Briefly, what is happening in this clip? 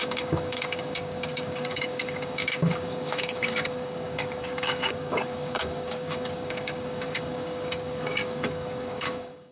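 Irregular small clicks and taps of metal and plastic parts being handled as a server motherboard and its tray are worked on and refitted, with a faint steady hum beneath.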